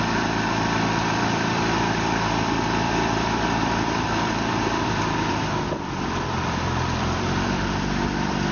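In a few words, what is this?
motorboat engine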